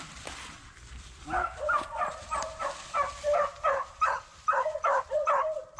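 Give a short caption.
Dry leaves rustling underfoot.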